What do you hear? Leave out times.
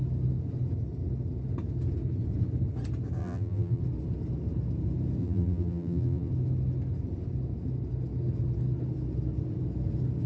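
Scania K410 coach's DC13 inline six-cylinder diesel running at a steady cruise, a loud low rumble with small rises and falls in engine speed. Heard from inside the upper deck.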